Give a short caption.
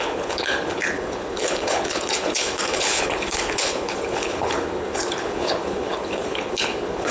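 Close-miked mukbang eating sounds: chewing and biting raw seafood, with sharp, irregular clicks and crackles coming in clusters as prawns are peeled by hand and eaten.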